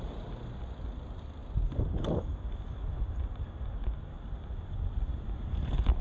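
Wind buffeting the microphone of a bicycle-mounted camera while riding, over a steady low rumble of the ride. A short rising squeak with a click comes about two seconds in, and a few sharp clicks near the end.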